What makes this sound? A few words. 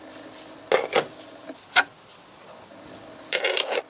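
metal weights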